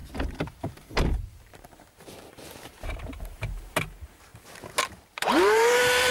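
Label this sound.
handheld vacuum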